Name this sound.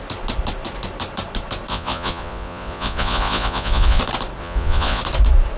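tapping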